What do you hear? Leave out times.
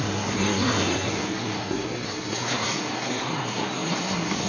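Diesel engine of a loaded car-carrier truck running as it moves along a road, with steady road and traffic noise.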